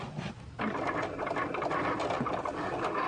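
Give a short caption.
Cricut cutting machine at work, its carriage and motors moving the blade across heat-transfer vinyl on the mat.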